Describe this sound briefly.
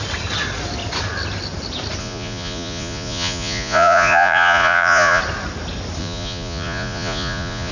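Chicken sounds in a quiet rural yard.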